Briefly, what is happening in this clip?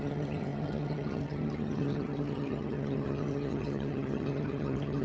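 Aquarium filter pump humming steadily with moving water, a constant mechanical drone with a faint watery hiss.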